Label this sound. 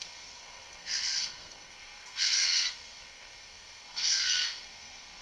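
animal call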